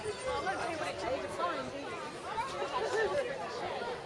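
Chatter of people in a crowd: several voices talking at once, with no clear words.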